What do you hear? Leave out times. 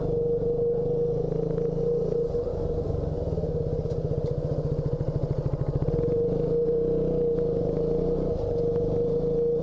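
KTM 200 Duke's single-cylinder four-stroke engine running steadily as the motorcycle is ridden along, heard from a helmet-mounted camera.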